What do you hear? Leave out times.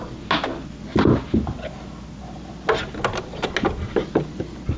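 Irregular clicks and knocks of a Singer Heavy Duty sewing machine's plastic housing being handled and tipped over on a tabletop.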